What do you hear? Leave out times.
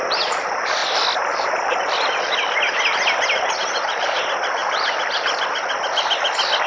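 Natural outdoor ambience of birds and insects over a steady background hiss.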